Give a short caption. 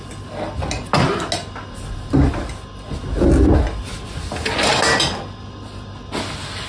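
Dishes and cutlery clattering: irregular knocks and clinks, a few of them sharper and louder.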